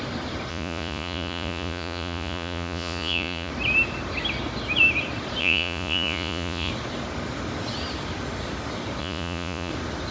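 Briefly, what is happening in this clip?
A small bird chirps in three bouts of quick, high notes.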